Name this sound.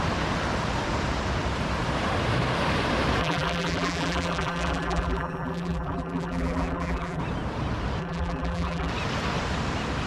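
ocean waves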